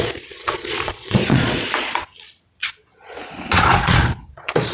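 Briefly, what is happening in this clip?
Whiteboard eraser rubbing across a whiteboard in repeated wiping strokes, a scratchy hiss.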